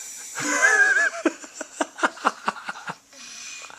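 A toddler's brief wavering vocal sound just under a second in, followed by a quick run of short, sharp breaths or taps, about four a second, that stops about three seconds in.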